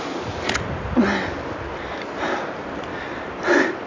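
A hiker breathing hard under load: a short sigh about half a second in and a sharp breath near the end, with a couple of light clicks over a steady low hiss.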